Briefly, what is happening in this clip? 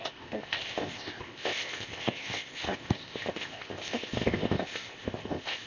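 Footsteps crunching over dry leaves and grass, with short animal calls in between.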